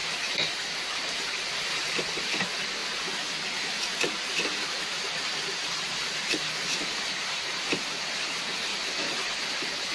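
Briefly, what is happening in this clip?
A kitchen knife cutting raw potato into long strips on a wooden board, giving about eight sharp irregular taps as the blade strikes the board.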